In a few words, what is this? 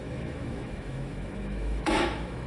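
dart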